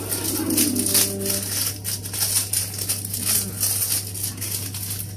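Plastic wrapping around a pack of baking chocolate crinkling in irregular crackles as it is handled and opened.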